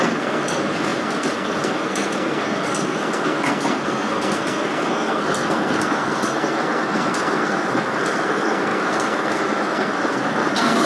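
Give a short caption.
Reeves circular sawmill running without a cut, a steady mechanical din of the turning blade and drive with scattered small clicks.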